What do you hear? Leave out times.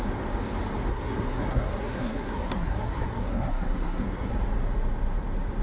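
Steady road noise from the Honda Civic e:HEV on the move, tyre and wind rumble with no engine note standing out.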